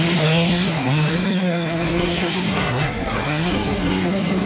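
125cc two-stroke motocross bikes racing, the loudest engine's pitch rising and dropping again and again as the riders work the throttle through the turns.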